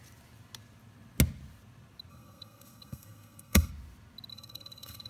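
Pin-type moisture meter driven into OSB wall sheathing: two sharp knocks about two seconds apart. Between them it gives three short high beeps, then from just after the second knock a steady high beep, its alarm reading for very wet wood.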